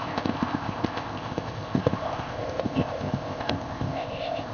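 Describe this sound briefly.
A horse's hooves striking sand arena footing at a canter.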